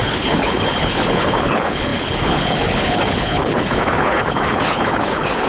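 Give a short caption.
Steady rumble and clickety-clack of a train running behind a 1910-built former Canadian National 2-6-0 steam locomotive, heard from an open-air car.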